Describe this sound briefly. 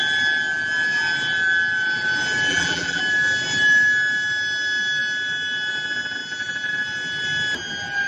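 Steel billet induction heating furnace whining with a steady high-pitched tone, its coils running at their working frequency, over the rumble of the roller conveyor line.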